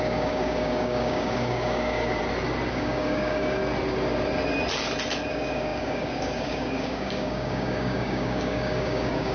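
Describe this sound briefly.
Shark Navigator upright vacuum running steadily as it is pushed over a shag rug.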